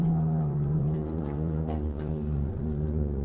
South End Ave, New York, NY, USA - Blue moon 2004
An on-site recording of the O+A installation Blue moon transforming the ambience around the small marina in real time with a resonance tube
29 April 2004, 22:24